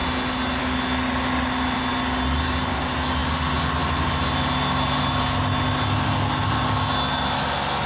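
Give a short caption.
Bulk cement tanker discharging by air: the truck's diesel engine running steadily while it drives the compressor that blows the cement out through the discharge hose, a continuous low mechanical drone with a steady high whine over it.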